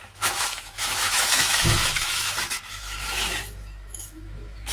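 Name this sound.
food packaging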